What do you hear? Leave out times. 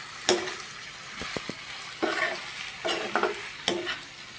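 Long metal slotted spoon scraping and knocking against a black frying pan as potato curry with tomato pieces is stirred, over a low sizzle of frying.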